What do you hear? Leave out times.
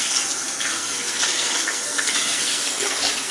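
Kitchen faucet running steadily into the sink while soapy hands are scrubbed and rinsed under the stream, the splashing changing unevenly as the hands move.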